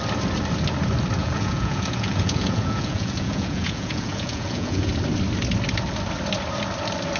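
Heavy rain pouring down: a steady hiss with many close drops ticking sharply.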